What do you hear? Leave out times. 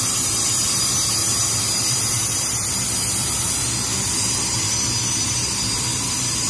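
BAE Hawk jet's Rolls-Royce Adour turbofan running steadily: a loud, unchanging high whine over a low rumble.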